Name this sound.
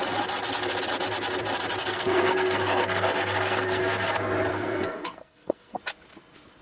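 wood lathe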